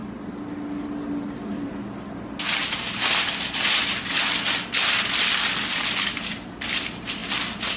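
Aluminium foil being crinkled and pressed over a baking dish: about two and a half seconds in, a run of irregular, sharp crackling and rustling sets in and goes on in uneven bursts.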